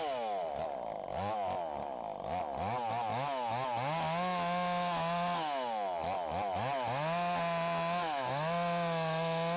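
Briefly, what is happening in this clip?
Two-stroke chainsaw ripping a log lengthwise.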